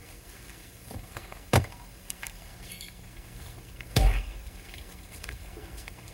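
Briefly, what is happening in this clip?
A few scattered knocks and thumps.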